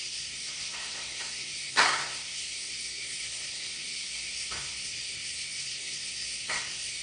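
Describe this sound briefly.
Cicadas singing in a steady, high drone.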